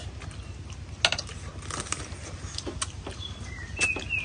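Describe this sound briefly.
Table eating noises: chopsticks and spoons clicking and clinking against ceramic soup bowls in scattered, irregular taps, over a steady low background hum.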